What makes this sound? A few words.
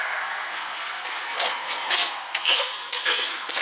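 door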